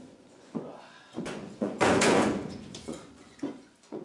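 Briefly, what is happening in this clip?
A short, loud, pure beep.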